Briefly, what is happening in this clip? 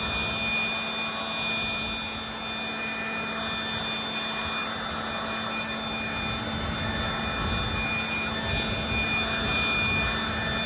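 Handheld leaf blower running steadily at full blast, a rush of air with a steady whine, blowing burning grass and leaves back into the burned ground to put out the fire's edge.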